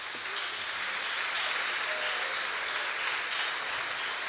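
Audience applauding steadily in an auditorium, with a few held notes starting to sound under the clapping near the end.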